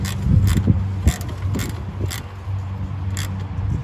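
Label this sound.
hose clamp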